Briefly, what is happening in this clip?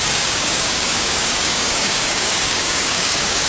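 Loud, steady hiss of static, even and unchanging throughout and strongest in the highest pitches.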